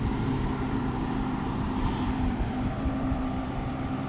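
Wind rumbling on the microphone of a camera carried on a moving bicycle, over a steady low hum.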